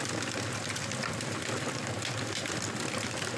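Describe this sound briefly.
Wood campfire crackling and popping over a steady hiss, with many small sharp snaps. The level drops and rises abruptly a few times.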